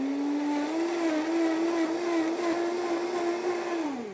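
Countertop blender motor running at high speed, puréeing chunks of pear and apple in liquid. Its pitch climbs at the start and again about a second in, holds steady, then winds down near the end as the motor is switched off.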